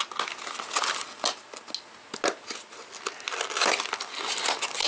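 Hands opening a small cardboard parts box and handling its packaging: scattered sharp clicks and snaps of the cardboard flaps, with crinkling and rustling in between.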